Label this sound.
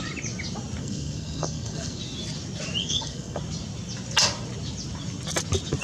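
birds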